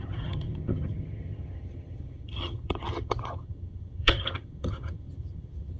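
Close-up handling of containers on a wooden table over a steady low hum: scraping and rubbing as a milk carton is moved aside and a glass honey jar's lid is twisted off, with a sharp click about four seconds in as the lid comes off or is set down.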